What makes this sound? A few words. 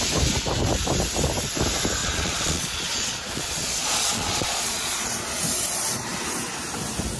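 steam tram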